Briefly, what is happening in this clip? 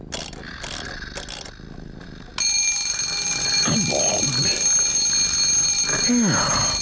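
Twin-bell alarm clock ringing loudly.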